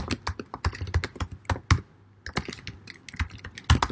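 Typing on a computer keyboard: a quick run of keystrokes, with a short pause about halfway through.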